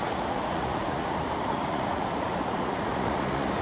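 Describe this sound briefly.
Ocean surf washing in over shallow water: a steady, even rush.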